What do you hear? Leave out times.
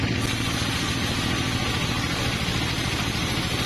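Band sawmill running steadily with no wood in the cut: the drive motor drones and the blade spins freely.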